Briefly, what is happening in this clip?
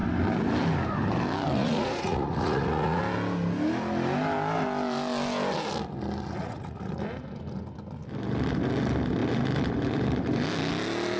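BMW M2 drift car's engine revving hard, its pitch rising and falling again and again, with tyres squealing and hissing as the rear wheels spin through smoky slides.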